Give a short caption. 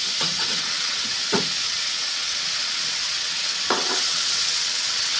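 Yakisoba noodles, pork and vegetables sizzling in a hot frying pan just after the sauce goes in, while the sauce's moisture cooks off. A steady hiss, broken by irregular clacks and scrapes of wooden chopsticks tossing the noodles against the pan.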